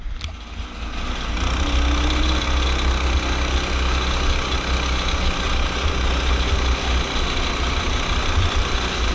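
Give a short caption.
Off-road go-kart under way on a gravel track: its small engine runs steadily beneath a heavy low rumble of wind buffeting the helmet-mounted microphone.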